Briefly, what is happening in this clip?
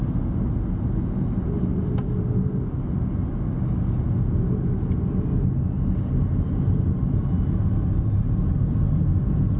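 A jet airliner's turbofan engines heard from inside the cabin over a loud, steady rumble.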